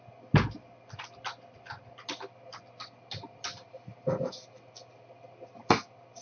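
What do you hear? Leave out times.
Trading cards in rigid frames and holders being handled and set down: scattered light clicks and taps.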